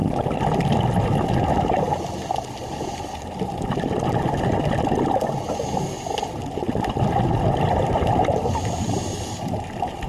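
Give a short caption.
Muffled underwater sound of scuba breathing.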